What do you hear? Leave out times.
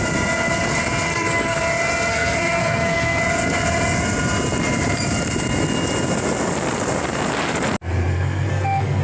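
Large farm tractor running under load as it pulls an 8-row Paratill deep-tillage plow through the ground, heard from outside as a wide hiss with steady whining tones.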